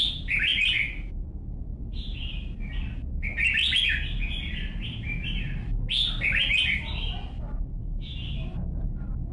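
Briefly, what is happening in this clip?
Red-whiskered bulbul singing.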